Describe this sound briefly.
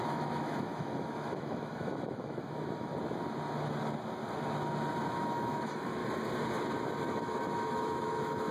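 Rooftop HVAC equipment running steadily, a continuous mechanical hum with a faint steady whine above it and a low tone that comes and goes.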